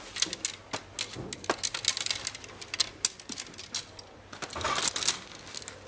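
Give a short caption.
Tent fabric rustling as it is handled.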